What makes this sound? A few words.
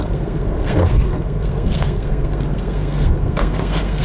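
plastic wrap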